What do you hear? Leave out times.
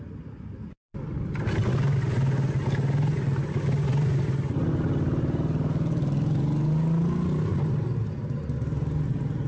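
A motorcycle engine running.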